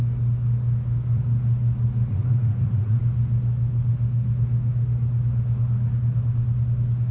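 A steady low hum that swells and fades slightly, about twice a second.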